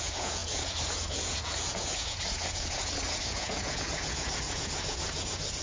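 A stick of compressed charcoal scraping back and forth over drawing paper in quick, even strokes to lay down a dark black tone, a dry rasping hiss with each stroke. The strokes come about three to four a second, quickening to about five a second from about halfway, and stop at the very end.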